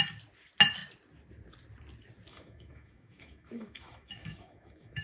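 Forks clinking against ceramic plates at a meal: two sharp ringing clinks about half a second apart near the start, then quieter small clicks and eating sounds, with another clink near the end.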